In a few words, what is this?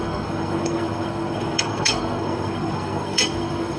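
fork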